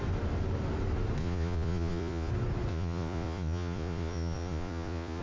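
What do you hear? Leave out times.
Cabin of a city bus at a standstill with its engine idling, a steady low hum.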